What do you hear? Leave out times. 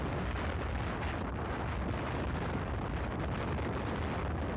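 Loud, steady wind rumble on the microphone of a camera moving along a road, with the running noise of the vehicle carrying it underneath.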